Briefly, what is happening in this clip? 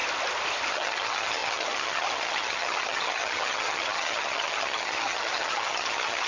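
Small, shallow stream flowing over stones: a steady, even rush of running water.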